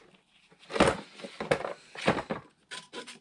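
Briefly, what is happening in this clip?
Metal pick scraping dry carbon buildup out of the port of a Honda 2.2 diesel's EGR valve, with irregular scrapes and sharp clinks of metal on metal.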